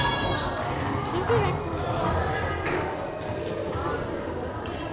luxembourg, carrérotondes, drumtable
Inside CarréRotondes, a culture location with club and theatre hall, during an open public afternoon for kids and parents. The sound of several drum sticks hitting simultaneously on a wooden table with rubber pads as well as voices by kids and parents in a open reverbing hall.
international city scapes - social ambiences and topographic field recordings
7 November 2011, ~22:00